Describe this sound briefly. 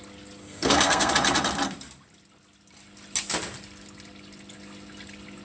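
Chain link fencing machine running in repeated cycles.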